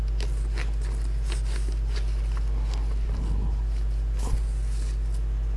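Steady low electrical hum, with a few faint clicks and ticks scattered through it.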